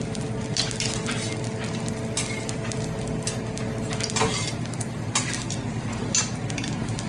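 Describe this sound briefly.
Shrimp heads and asparagus sizzling on a hot teppanyaki iron griddle, with metal utensils clicking and scraping against the plate at irregular moments.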